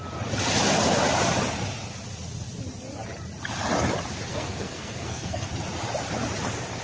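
Small waves washing up onto a sandy shore, three swells of surf, the loudest about half a second in and smaller ones near the middle and toward the end.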